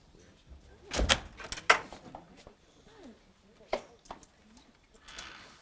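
A door being handled: a thud at the start, then a quick cluster of latch clicks and knocks about a second in, and a few lighter clicks later.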